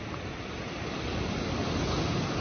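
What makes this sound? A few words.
ocean waves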